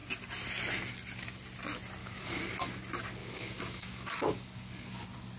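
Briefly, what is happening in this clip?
Handling noise from a handheld camera moved over a pile of trading cards.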